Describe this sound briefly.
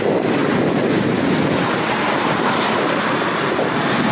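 Jet airliner engines at takeoff thrust.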